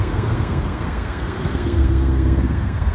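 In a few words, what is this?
road traffic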